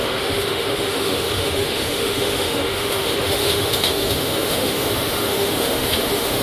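Kitchen tap spraying steadily into a stainless steel sink, with a parrot bathing in the stream.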